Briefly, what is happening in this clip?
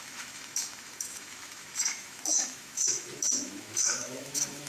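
A fork stirring and tossing vegetable rice in a frying pan.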